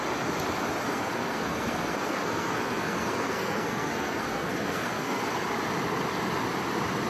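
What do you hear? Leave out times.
Steady rushing of a shallow river riffle, water running fast over rocks.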